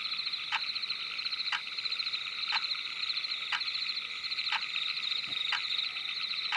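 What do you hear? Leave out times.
Frogs calling: a steady chorus of fast pulsing trills.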